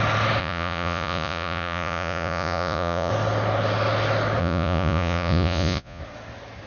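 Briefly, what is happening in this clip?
Large tractor's diesel engine running steadily under load while pulling a laser plane scraper through dry soil, close by. The engine hum fades as the tractor passes.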